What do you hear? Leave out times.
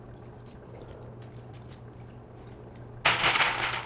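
Expanded clay pebbles rattling and clicking as they are scooped by hand from a plastic basket and dropped around a hydroponic net cup, in four short bursts, the third the longest.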